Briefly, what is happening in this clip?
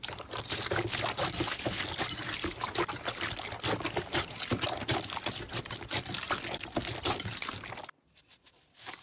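Slime squished and pressed by hand, giving trains of sticky clicks and pops.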